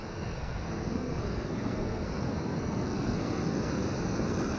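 River rapids: water rushing loudly and steadily over the rocks.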